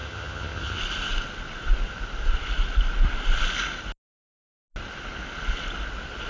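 Shallow river water rushing over a stony bed, with wind buffeting the microphone in irregular low gusts, heaviest in the middle of the stretch. The sound cuts out completely for under a second about halfway through.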